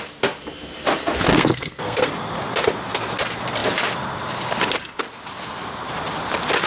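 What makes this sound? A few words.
footsteps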